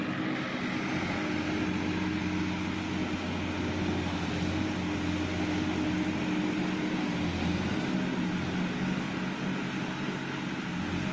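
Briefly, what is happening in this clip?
Sonalika DI-50 RX tractor's diesel engine running steadily under load while it pulls a rotary tiller through grassy ground.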